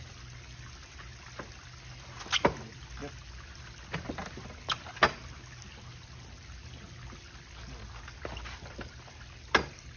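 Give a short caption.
Arm-wrestling table and gripping hands giving about a dozen sharp clicks and knocks at irregular moments as two arm wrestlers strain.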